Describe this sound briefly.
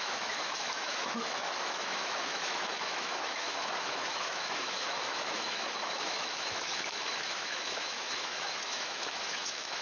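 Steady hiss of rain in a forest, with the scuff of footsteps on a wet trail.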